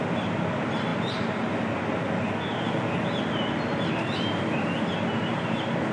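Outdoor ambience: small birds chirping in short, high calls over a steady background noise, with the chirps coming most often in the middle.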